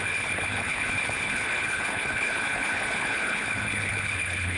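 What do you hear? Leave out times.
Quarter midget race car's single-cylinder engine running flat out, heard from a helmet camera on the driver, with wind noise. It holds a steady high whine that dips slightly in pitch now and then.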